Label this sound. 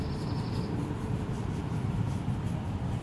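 insect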